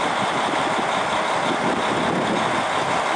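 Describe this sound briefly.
KiHa 40 diesel railcars idling at a standstill, a steady engine hum with no change in level.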